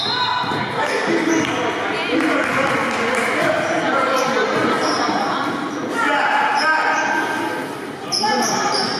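Youth basketball game in a gymnasium: a basketball bouncing on the hardwood floor amid children's and spectators' voices echoing in the hall, with a short referee's whistle right at the start.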